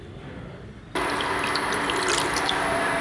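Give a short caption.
A few sharp taps of jars against the pan.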